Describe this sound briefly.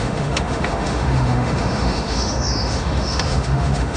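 Scrubbing of a wheel brush inside an alloy wheel's barrel.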